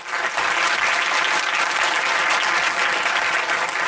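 Audience applauding in a lecture hall, swelling about half a second in and then holding steady.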